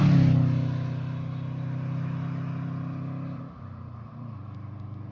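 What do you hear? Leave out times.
A car drives past close by at speed.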